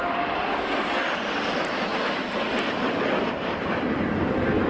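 Loud, steady jet noise from four F-16 fighter jets flying overhead in close formation.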